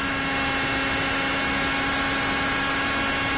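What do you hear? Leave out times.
Model helicopter's engine and rotor running steadily in flight, heard from very close by the onboard camera, loud and nearly constant in pitch with only a slight waver.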